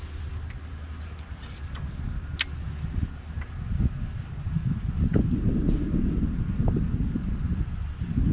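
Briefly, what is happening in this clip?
Open-air noise on a small fishing boat.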